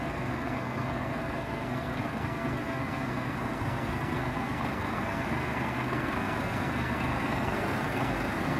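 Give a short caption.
Scania R480 tipper truck's inline-six diesel engine idling steadily.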